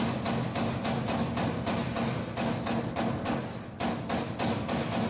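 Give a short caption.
Servo-driven CNC turret punch press punching sheet metal.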